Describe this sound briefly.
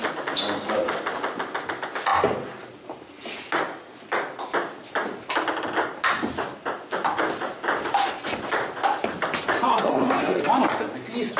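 Table tennis rallies: the ball clicking back and forth off the bats and the table in quick runs of hits, with pauses between points. Voices talk in the background.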